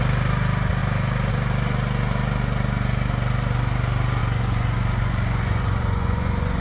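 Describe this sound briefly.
Miva VA13C mini crawler excavator's small engine running steadily under load while the boom, arm and bucket are worked.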